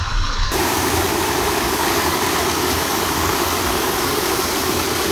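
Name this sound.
waterfall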